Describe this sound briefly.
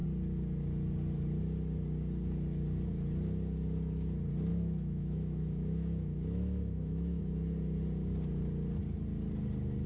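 Polaris RZR side-by-side's twin-cylinder engine running under light throttle on a rough trail, heard from inside the cab, its pitch rising and falling a little as the driver eases on and off the gas.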